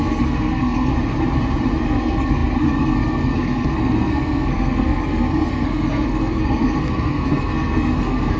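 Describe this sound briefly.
Tractor engine running steadily, heard from inside the cab.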